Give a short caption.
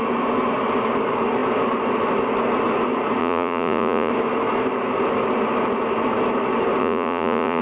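Bathroom exhaust fan running steadily: an even rush of air with a constant hum at a few fixed pitches, unchanging throughout.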